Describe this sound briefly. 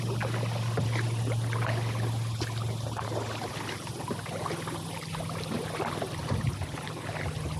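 Kayak being paddled through choppy water: water splashing and lapping at the hull with scattered small drips and splashes from the paddle.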